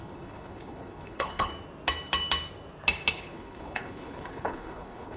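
A spoon clinking against a small bowl of ghee, several quick ringing clinks a second or so in, then a couple of fainter taps.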